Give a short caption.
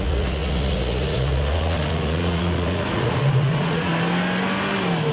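2015 Holden Trax's 1.4-litre turbo four-cylinder revving up under hard acceleration, heard from outside as the car pulls away.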